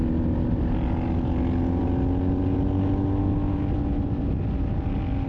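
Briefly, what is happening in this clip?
BMW R1250GS's boxer twin through an SC-Project SC1-R GT slip-on exhaust, heard from the rider's seat under way, its note rising and falling several times as the throttle is opened and closed.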